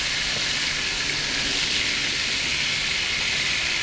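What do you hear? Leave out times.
Thin, flour-dusted veal fillets sizzling steadily as they brown in olive oil in a stainless steel pan.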